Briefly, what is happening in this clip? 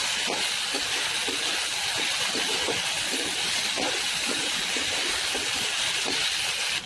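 Potatoes, onions and tomatoes sizzling in hot oil in a metal kadai, with a metal spatula scraping and tapping against the pan as they are stirred.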